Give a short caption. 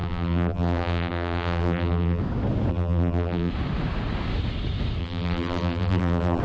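Loud, steady wind rush on the camera microphone of a motorcycle riding at road speed, with the bike's running and road noise mixed in beneath; the level swells and dips a little now and then.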